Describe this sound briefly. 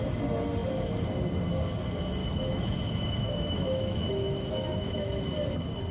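New York City subway Q train running at speed, heard from inside the car: a steady rumble of wheels on track.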